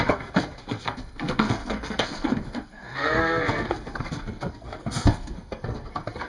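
An East Friesian ewe bleats once, a wavering bleat of about a second, a little over two and a half seconds in, amid scuffling and knocks from sheep being caught and handled in a pen. A loud knock comes near the end.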